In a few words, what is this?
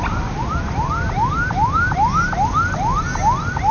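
siren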